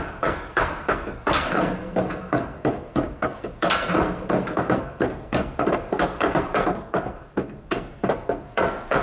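A steady series of sharp percussive knocks, about three a second, each ringing briefly, cutting off abruptly at the end.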